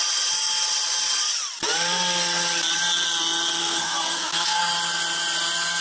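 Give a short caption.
Makute jigsaw cutting a curve through a wooden board: the motor runs with a steady whine while the blade saws through the wood.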